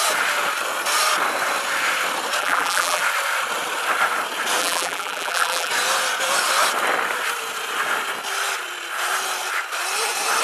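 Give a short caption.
Sur-Ron Light Bee electric dirt bike with a KO Moto motor and controller being ridden on a dirt trail: a faint whine from the motor that wavers slightly in pitch, under a steady rushing noise from the ride.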